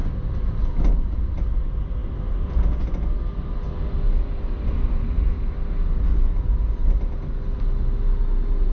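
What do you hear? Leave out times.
Double-decker bus driving in city traffic, heard from the upper deck: a continuous low rumble with frequent clicks and rattles from the bodywork and fittings.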